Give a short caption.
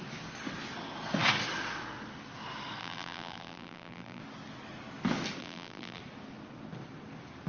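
Movement noise of a chainmail-and-armour costume as the wearer moves and gestures, with a few short louder noises.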